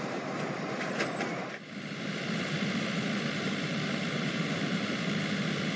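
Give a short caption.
Steady ambience of distant traffic with a few faint high chirps and clicks.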